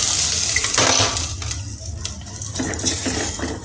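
Water pouring from a jug into an aluminium pot of smoked fish, with one brief louder noise about half a second in. Near the end a wooden spoon starts stirring and scraping in the pot.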